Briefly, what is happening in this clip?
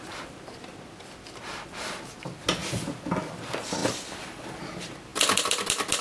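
A 1937 Torpedo 15 portable typewriter being typed on.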